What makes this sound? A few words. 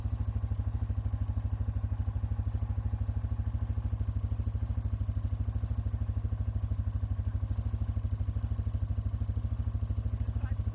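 motorbike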